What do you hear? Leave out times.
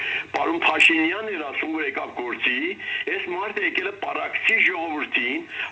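Speech only: one person talking without a break, the voice sounding thin with its upper range cut off.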